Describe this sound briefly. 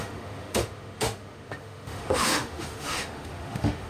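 Heavy Chinese cleaver chopping roast goose on a thick round wooden chopping block.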